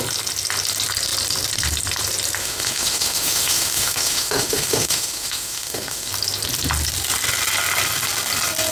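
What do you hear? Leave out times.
Green chillies and curry leaves sizzling in hot oil in a nonstick frying pan as a tempering, stirred with a silicone spatula, with scattered small crackles and scrapes over a steady hiss.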